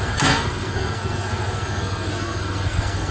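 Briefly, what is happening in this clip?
A small block magnet clicking onto the steel body panels of a 1957 Chevrolet Bel Air wagon, set down and pulled off over and over.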